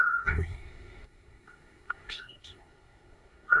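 Dry-erase marker squeaking on a whiteboard while writing: a short squeak at the start and another just before the end, with a soft knock about half a second in and a few faint ticks between.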